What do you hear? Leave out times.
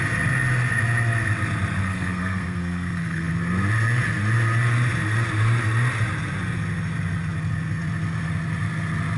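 Snowmobile engine running under way, its pitch rising and falling as the throttle is worked.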